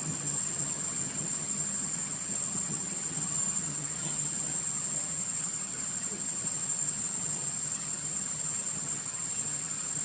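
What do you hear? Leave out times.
Insects in the trees keep up a steady high-pitched drone.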